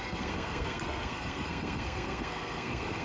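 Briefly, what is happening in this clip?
Tilt-tray tow truck's diesel engine idling steadily.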